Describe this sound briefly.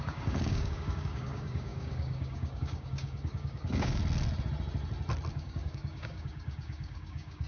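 Honda Win motorcycle's single-cylinder engine running as it is ridden, with wind noise on the microphone.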